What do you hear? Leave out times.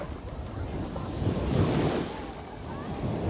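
Small lake waves washing onto a sandy shore, with wind buffeting the microphone.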